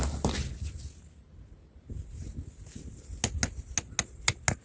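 Metal tent peg being tapped into the forest floor with a stone: a quick run of sharp taps, about five a second, in the second half, after some rustling.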